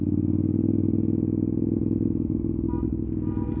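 Motorcycle engine running at a steady pitch, heard from the bike's camera.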